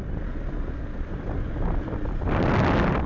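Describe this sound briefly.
KTM motorcycle engine running while riding over a rough dirt track.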